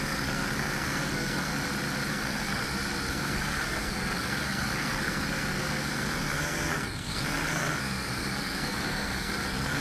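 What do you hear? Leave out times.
LaTrax Alias quadcopter's motors and propellers buzzing loudly close to the microphone, the pitch wavering up and down as the throttle changes.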